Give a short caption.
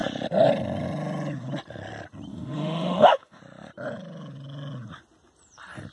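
Dog growling at its own reflection in a mirror.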